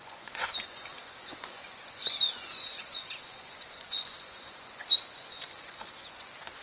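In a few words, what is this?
birds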